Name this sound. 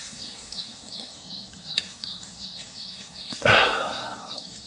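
leaf rustling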